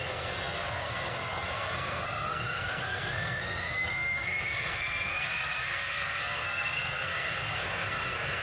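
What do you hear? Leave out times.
Airbus A320's twin jet engines spooling up to takeoff thrust.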